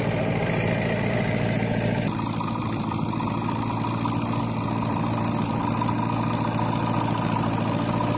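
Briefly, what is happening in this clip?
A road roller's engine running steadily as the steel-drum roller compacts loose gravel chippings, a constant low hum.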